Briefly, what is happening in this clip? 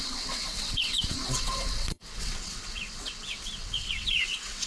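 Outdoor farmyard birdsong: many short, high chirps repeat throughout.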